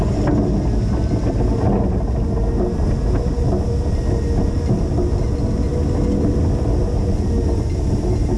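Linde H20 EVO forklift's engine running steadily at a constant speed, with a steady whine over the rumble.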